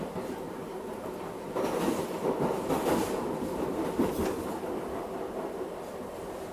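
New York City subway 7 train running through a tunnel, heard from inside the front car: a steady rumble of wheels on rails. About one and a half seconds in it grows louder, with a stretch of wheel clatter over the track lasting about three seconds, then settles back.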